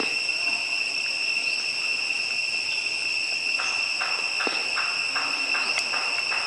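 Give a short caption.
Insects droning in the trees: a steady, high-pitched whine held at two unchanging pitches. Faint scattered clicks sound through it.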